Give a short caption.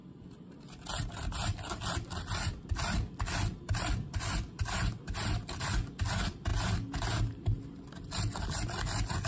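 An onion being grated by hand on a stainless steel box grater.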